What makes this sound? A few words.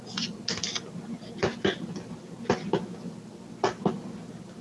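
clicks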